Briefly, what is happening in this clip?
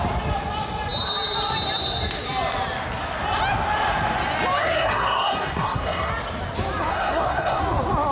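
Basketball sneakers squeaking on a hardwood gym floor, many short squeaks coming and going, with a basketball bouncing. The sound echoes in a large gym hall.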